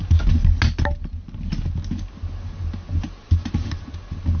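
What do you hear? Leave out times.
Camera handling noise: irregular low rumbling thumps with a few sharp clicks as the handheld camera is moved.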